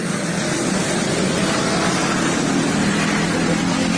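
A motor vehicle engine running steadily, a low hum that grows a little louder toward the end.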